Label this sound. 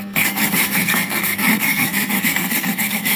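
chipping hammer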